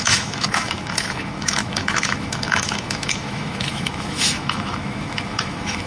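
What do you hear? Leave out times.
Small screwdriver fastening screws into the plastic shell of a lamp foot switch: irregular clicks, scrapes and rustling as the switch is handled and the screws are turned.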